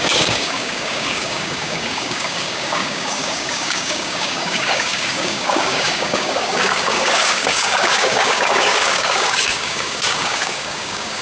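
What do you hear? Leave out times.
Shallow stream trickling over rocks, with a few sharp knocks on top.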